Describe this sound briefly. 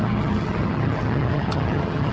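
Federal STH-10 fire siren sounding, a steady multi-toned wail whose pitch slowly drifts downward.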